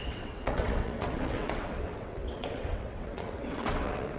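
Handballs being shot and bouncing on a sports-hall floor: about six sharp thuds over four seconds, echoing in the hall.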